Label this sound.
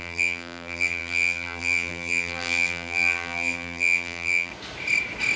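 cricket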